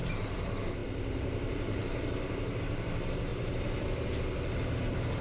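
Truck diesel engine running steadily under load, heard from inside the cab, pulling in seventh gear of its 10-speed manual transmission just after the upshift.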